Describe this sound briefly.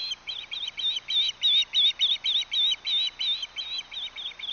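An osprey calling from the nest.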